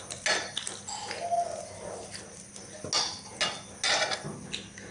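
A few sharp, short clicks and clinks, about four in all, from hands eating rice off ceramic plates, with gold rings and bangles tapping against the plates.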